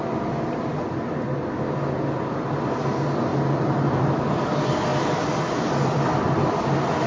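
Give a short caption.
A car driving through town, heard from inside the cabin.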